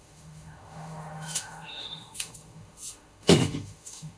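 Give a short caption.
A small knife trimming fresh radishes by hand, with crisp cutting clicks.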